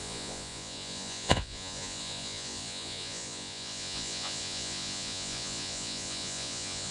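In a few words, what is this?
bamboo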